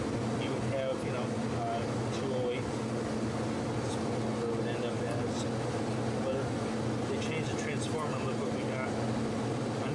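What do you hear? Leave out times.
Refrigeration condensing-unit fans running with a loud, steady mechanical drone and a low electrical hum, with faint voices in the background.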